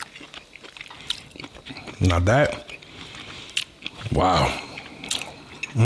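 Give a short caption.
A man tasting hot etouffee off a spoon.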